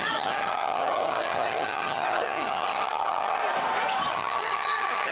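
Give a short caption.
A basketball being dribbled and bouncing on a hardwood court in a large gym, under the constant chatter of a crowd of spectators.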